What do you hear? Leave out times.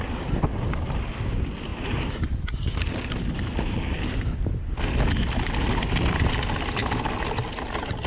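Rocky Mountain Slayer full-suspension mountain bike ridden fast down a dirt trail: a steady rush of tyre noise and wind on the microphone, broken by frequent clacks and rattles as the bike hits roots and rocks.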